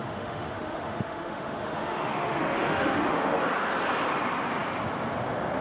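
Jet noise from a four-engine Boeing 747 climbing out under power after a touch-and-go. The steady jet noise grows louder from about one and a half seconds in as the airliner comes toward and overhead.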